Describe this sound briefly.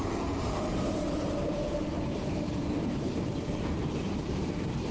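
Electric locomotive horns.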